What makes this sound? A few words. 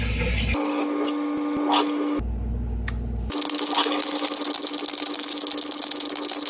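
kitchen food prep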